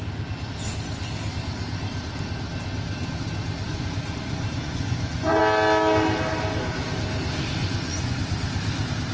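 Diesel locomotive of a train rumbling steadily, with one short blast of its air horn about five and a half seconds in.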